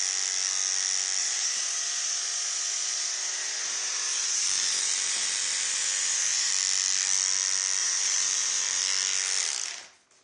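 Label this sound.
hair clippers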